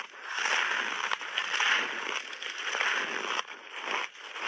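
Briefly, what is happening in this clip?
Loud, close crunching of a block of frozen mixed ice being bitten and chewed.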